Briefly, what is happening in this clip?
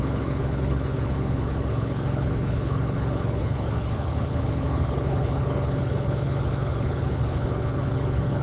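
Robinson R44 helicopter heard from inside the cabin, its piston engine and main rotor running steadily during lift-off and climb-out, with a thin steady high whine above the low engine-and-rotor drone.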